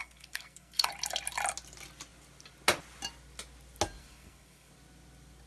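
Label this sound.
pouring liquid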